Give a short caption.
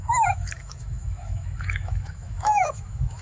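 A pig-tailed macaque chewing and biting into a soursop fruit, with soft wet clicks and crunches.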